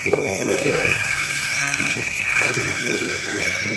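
Swaraj 744 FE tractor's three-cylinder diesel engine running steadily as it pulls through deep mud, with a steady high-pitched whine above it.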